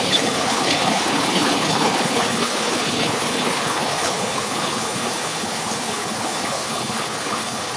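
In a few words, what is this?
ambience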